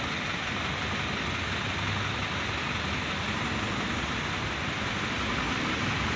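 Steady low hum and hiss of distant road traffic.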